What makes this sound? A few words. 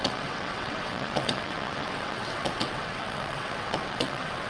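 computer mouse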